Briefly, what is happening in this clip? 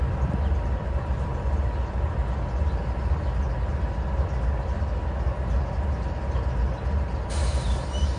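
GE Dash 9-44CW diesel locomotive idling with a steady low rumble from its 16-cylinder engine.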